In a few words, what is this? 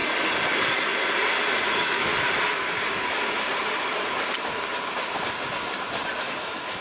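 train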